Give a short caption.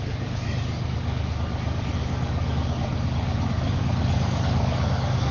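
Freight train passing.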